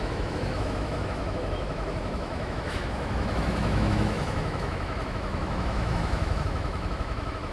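Sport motorcycle running steadily at low road speed, its engine hum mixed with wind and road noise. About four seconds in, a low rumble swells as a car passes close alongside.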